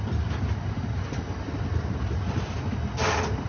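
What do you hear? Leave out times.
A long rake of enclosed double-deck car-carrier wagons rolling past: a steady low rumble of wheels on rail.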